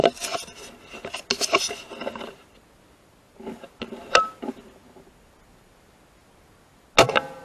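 A scatter of clicks and clattering handling noises, a single sharp click about halfway, then one loud, sudden crack near the end followed by a brief metallic ring.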